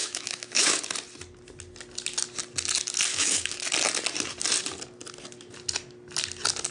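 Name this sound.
foil wrapper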